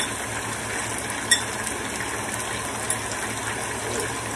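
Chicken drumsticks frying in a skillet of hot oil, a steady sizzle, with a couple of faint light clicks.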